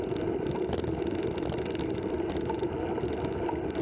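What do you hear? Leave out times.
Mountain bike rolling along a concrete track: the knobby tyres make a steady rolling hum, with a few sharp knocks from bumps in the surface.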